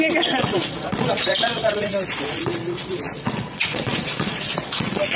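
A basketball bouncing repeatedly on a concrete court, roughly one sharp bounce every half second, under players' shouted calls.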